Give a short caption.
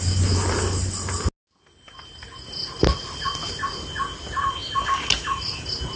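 Forest insects chirping in repeated pulsed bursts over a steady high-pitched whine, with a few low thumps in between.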